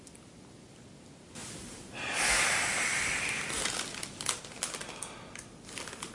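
A plastic crisp packet being handled: a dense burst of crinkling starting about two seconds in and lasting a couple of seconds, followed by scattered crackles as the bag is rustled.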